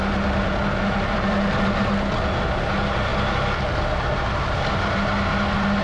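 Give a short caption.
Adventure motorcycle engine running at a steady, unchanging pitch while riding a dirt road, over a constant low rumble of wind and road noise.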